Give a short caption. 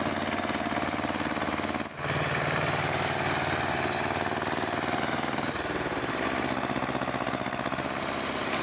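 Ursus C-330 tractor's two-cylinder diesel engine running under load as it pulls a tine harrow, its note rising and falling. There are two brief dropouts in the sound.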